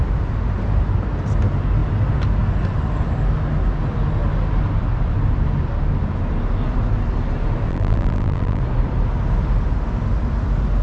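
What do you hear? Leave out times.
Road traffic on a busy city street: a steady rumble of passing cars and buses.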